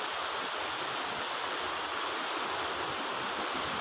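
Floodwater flowing fast over a road culvert: a steady rush of water.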